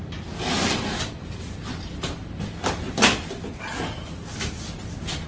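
Cardboard shipping box being opened by hand: packing tape scratched at and torn and the cardboard flaps handled, with a sharp knock against the box a little over three seconds in.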